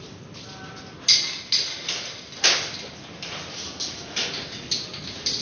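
Footsteps on a hard floor, about two a second, starting about a second in.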